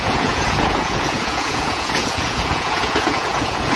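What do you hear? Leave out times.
Indian Railways ICF passenger coach running along the track, heard from on board: a steady rush of wheel-on-rail rumble and wind with scattered knocks from the rails.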